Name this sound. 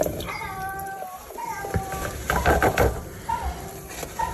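voice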